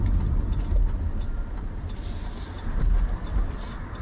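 Steady low rumble of a car driving, engine and road noise heard from inside the cabin, with soft bumps about one and three seconds in.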